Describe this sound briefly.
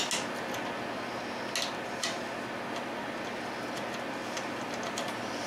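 Small metal hardware clicking and tapping as a limit-switch bracket, its posts and screws are fitted by hand to the gantry plate of a Shapeoko XXL CNC router.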